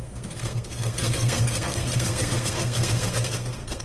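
Home sewing machine stitching a zipper into a blouse seam: a fast, steady run of needle strokes that starts about a second in and stops just before the end.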